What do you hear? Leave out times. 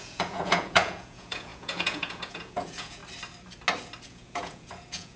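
Dishes and cutlery clattering.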